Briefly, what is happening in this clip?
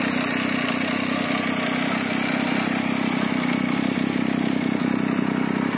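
Benelli Tornado Tre 900's three-cylinder engine idling steadily, in neutral, with no revving.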